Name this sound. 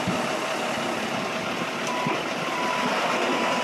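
forklift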